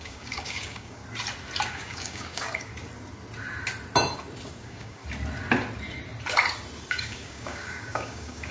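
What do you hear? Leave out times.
Water poured and dripping from small steel bowls into a pressure cooker of rice and coconut milk, as water is added to the rice. Several sharp clinks of the steel bowls knocking together.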